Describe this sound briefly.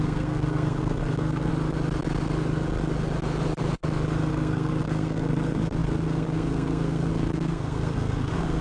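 Motorcycle engine running steadily at cruising speed, with road and wind noise.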